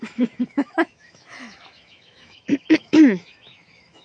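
A person's voice in a few short, unclear snatches, one louder about three seconds in, with faint bird chirps in the background.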